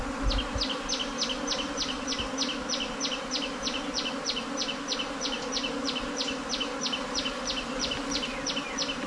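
A honeybee colony buzzing in a steady drone as its underground nest is dug open and the bees swarm in the air. Over it, a high, sharp chirp repeats evenly about three times a second, starting about half a second in.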